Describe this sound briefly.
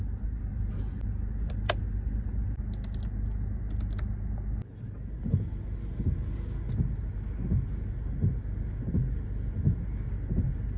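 Inside a car cabin with a steady low hum.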